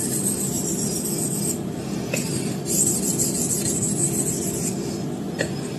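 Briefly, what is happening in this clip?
A 154CM steel knife blade stroked along a fine Belgian natural whetstone (about 6000–8000 grit), the last stone before stropping.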